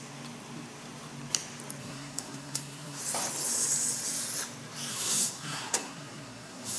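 Eating at a table: a metal spoon clicking against bowls several times, and a brief hissy slurp near the middle as sauce is sucked off fingers, over a steady low room hum.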